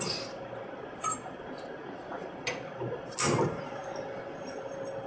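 Scattered light clicks and clinks of a hand tool and metal fittings being handled, with one sharper, louder click about three and a half seconds in.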